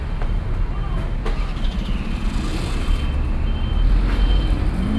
Zhongzheng Rd., Shilin - soundwalk
Traffic Noise, Walking in the street, Children frolic sound, Binaural recordings, Sony PCM D50 + Soundman OKM II